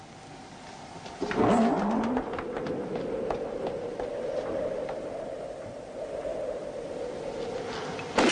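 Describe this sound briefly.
Gunshots on a western film soundtrack.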